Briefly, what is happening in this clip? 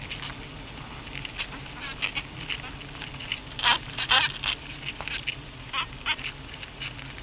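Heterotrigona itama stingless bees moving right at the camera inside the hive: irregular short buzzes and scratches.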